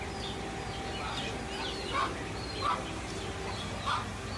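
Birds calling: high chirps throughout, and four louder short calls from about two seconds in, over a steady hum.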